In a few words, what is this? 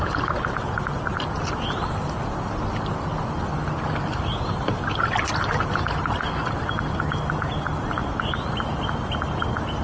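fishing reel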